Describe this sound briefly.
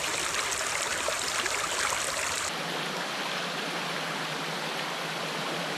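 A small rocky stream running over stones in a shallow riffle: a steady, even rush of water.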